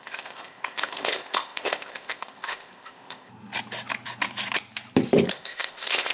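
Scissors snipping through the wrapper of a trading-card booster pack: a run of sharp, irregular snips with wrapper rustle, busiest in the second half.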